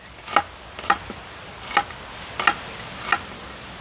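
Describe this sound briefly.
Broad-bladed kitchen knife slicing a red onion on a wooden chopping board.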